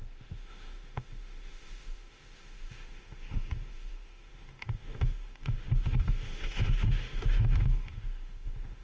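Snowboard sliding and scraping over snow, with a low rumble and many short knocks from bumps in the run. It gets louder and rougher about five seconds in, with a hiss of snow over the knocking.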